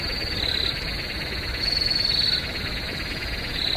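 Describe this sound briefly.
Night chorus of insects and frogs.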